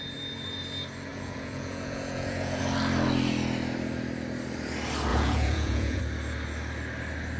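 Road traffic passing close by: one motor vehicle swells past about three seconds in, and a second, deeper and louder one passes about five seconds in, each then fading away.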